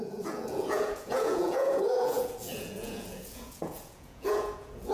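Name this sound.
dog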